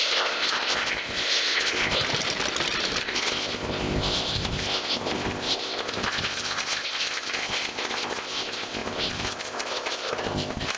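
Scott Voltage FR 730 mountain bike ridden fast down a dirt trail: wind buffeting the action camera's microphone, with tyre noise on the dirt and frequent knocks and rattles from the bike over bumps.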